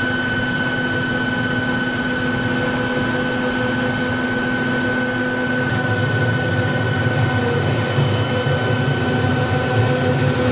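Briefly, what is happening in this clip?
CNC router spindle running with a steady high whine while its bit carves a wooden relief panel.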